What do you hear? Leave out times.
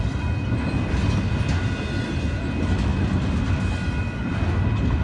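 Long double-stack container freight train rolling past: a steady rumble of steel wheels on rail with the clickety-clack of the cars, over a steady high ringing.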